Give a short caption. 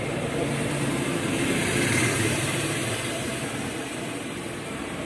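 Road traffic noise that swells now and then as vehicles pass.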